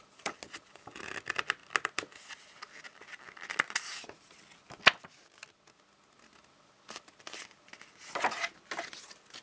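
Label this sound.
plastic bag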